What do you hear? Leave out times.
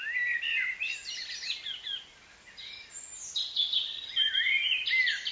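Wild birds singing and chirping in spells of quick, warbled high-pitched phrases.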